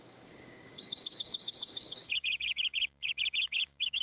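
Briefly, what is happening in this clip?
Small songbird chirps and trills from several recordings joined one after another.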